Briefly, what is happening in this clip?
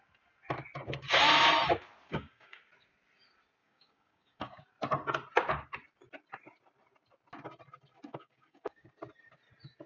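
Clicks and knocks from a cabinet door being handled and a hand screwdriver working on its concealed cup hinge.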